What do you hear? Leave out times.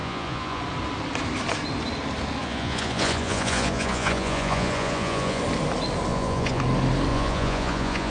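Distant car engine.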